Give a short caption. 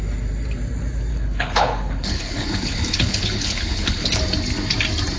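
A few sharp knocks and clunks of kitchenware.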